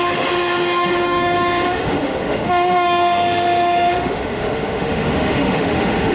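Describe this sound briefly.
Passenger coaches of an express train passing at speed, the wheels clattering over rail joints in a steady rush of rolling noise.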